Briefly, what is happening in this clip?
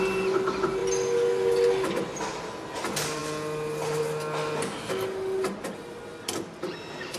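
An automated machine's small electric motors moving in short runs, printer-like.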